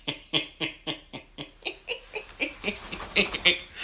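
A man laughing hard and helplessly, in short breathy bursts about three a second, with a breathy noise near the end.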